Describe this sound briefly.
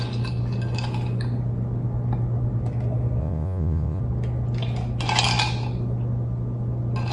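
Cola being sipped from a stemmed glass of ice.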